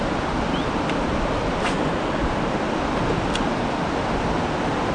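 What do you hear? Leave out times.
River rapids rushing steadily over rocks.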